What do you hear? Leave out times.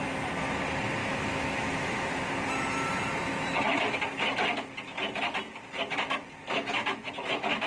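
Micro-trenching machine sawing a narrow slot in wet road pavement, a steady machine drone with a held whine.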